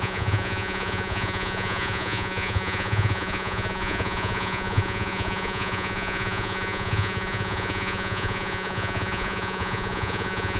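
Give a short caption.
Passenger motorboat's engine running steadily under way, heard from on board.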